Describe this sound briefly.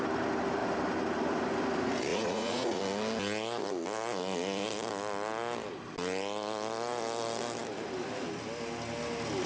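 Diesel semi-truck pulling a long trailer drives across a gravel lot, its engine pitch rising and falling as it pulls away and accelerates.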